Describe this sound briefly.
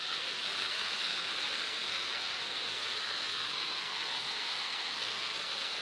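Ornamental fountain's many water jets splashing into its pool: a steady, even rush of falling water.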